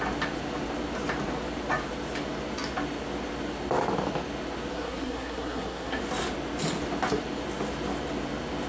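Metal parts of an old photo enlarger being handled on a workbench: scattered light clinks and knocks, one louder knock about three and a half seconds in, and a quick run of clinks a little later, over a faint steady hum.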